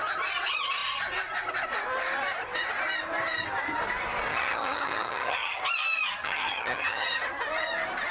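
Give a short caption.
A flock of Silver Duckwing Phoenix bantam chickens clucking and calling over one another without a break, with roosters crowing several times.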